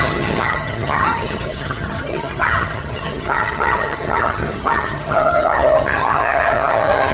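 Voices of people talking in the background, with a small dog yipping and whining in short calls that grow louder and busier near the end.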